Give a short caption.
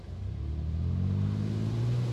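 Mitsubishi Pajero's engine revving up under load as it drives into mud.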